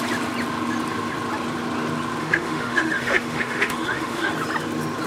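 Young Canada geese and mallard ducks calling, a flurry of short, high calls starting about two seconds in. A steady low hum runs underneath.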